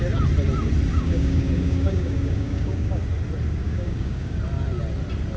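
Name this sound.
bird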